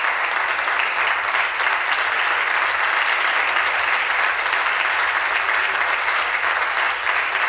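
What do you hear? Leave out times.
Legislators applauding steadily, a dense sustained clapping with no let-up.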